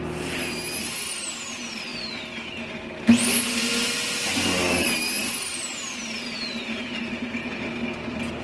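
Benchtop pocket-hole drilling machine: its motor whine falls away as it winds down, then it starts again with a sudden jump in level just over two and a half seconds in, drills a pocket hole for about two seconds, and winds down with a falling whine.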